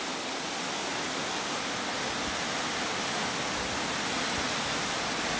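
Steady rushing of Webster's Falls, a waterfall still pouring between its winter ice.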